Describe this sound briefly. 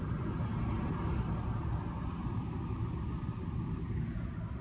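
Steady road and engine noise inside a moving taxi's cabin: an even low rumble from tyres and engine while cruising.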